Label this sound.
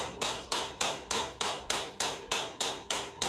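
hammer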